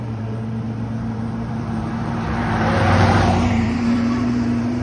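Motor vehicle engines running steadily, with a car passing close by, loudest about three seconds in.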